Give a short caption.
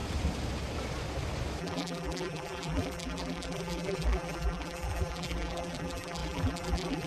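Wind buffeting the microphone.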